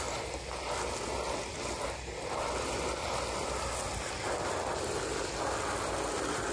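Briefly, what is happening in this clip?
Water spraying from a garden-hose pistol nozzle and splashing on a waterproof-coated fabric rooftop cargo bag and the car roof under it. It is a steady rush of spray that swells and dips as the jet moves.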